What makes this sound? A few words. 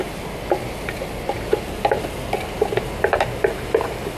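food preparation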